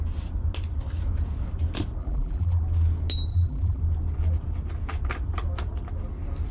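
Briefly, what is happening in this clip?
Paper and small craft tools being handled on a work table: scattered light taps and clicks as journal pages are turned and things are picked up and set down.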